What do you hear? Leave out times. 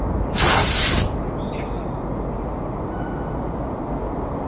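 Compressed air hissing out of a car tyre's freshly opened nail puncture in three short spurts.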